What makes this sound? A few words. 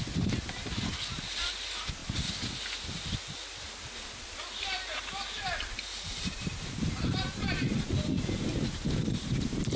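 voices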